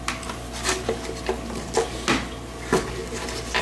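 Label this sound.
packet handling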